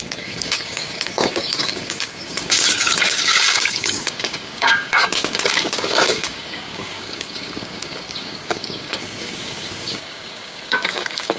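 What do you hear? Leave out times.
A few light cleaver knocks on a wooden chopping board as a fish is cut.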